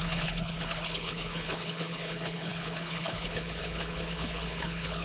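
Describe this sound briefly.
Electric blender motor starts up and runs at a steady pitch, blending paan leaves with ice in the jar.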